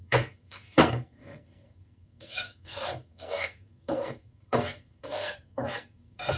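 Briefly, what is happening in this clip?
A slotted spatula scraping around the inside of a nonstick wok, clearing the last of the pasta out onto a platter.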